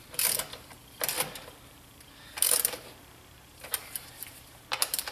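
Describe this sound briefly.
Ratchet wrench clicking in several short bursts as the cable nuts on golf cart battery terminals are snugged down.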